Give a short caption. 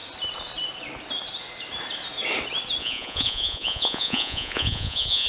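Woodland birds singing, many quick chirps and trills overlapping throughout.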